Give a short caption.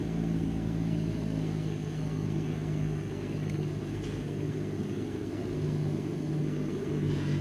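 A vehicle engine running steadily: a low, even drone whose pitch wavers slightly, with a few faint clicks.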